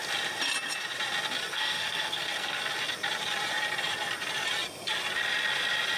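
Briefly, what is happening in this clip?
Udon broth boiling hard in a thin aluminium foil nabeyaki tray over a gas camping stove, a steady rattling bubble.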